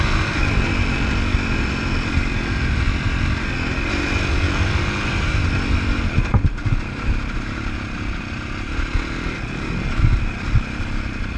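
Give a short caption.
2015 Sherco 450 SEF-R's single-cylinder four-stroke engine running under varying throttle, its pitch rising and falling, over a heavy low rumble of wind on the camera microphone.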